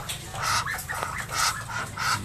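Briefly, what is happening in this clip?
Chickens clucking.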